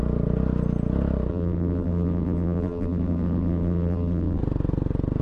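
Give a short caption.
Single-cylinder engine of a Bajaj Pulsar AS200 motorcycle pulling in a low gear, its pitch rising and falling with the throttle.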